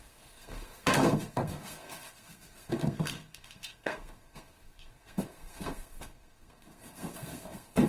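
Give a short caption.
Irregular thumps and knocks of belongings and cardboard boxes being handled and tossed about in hurried packing, in a small room.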